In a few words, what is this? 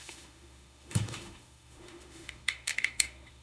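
electric screwdriver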